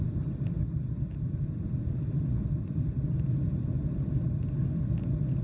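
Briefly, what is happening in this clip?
Cabin noise of a Boeing 737 on final approach and landing: a steady low rumble of engines and airflow.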